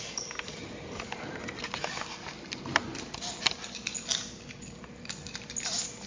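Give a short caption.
Scattered light clicks, scratches and small clinks from a young kinkajou in a harness clambering about close to the microphone.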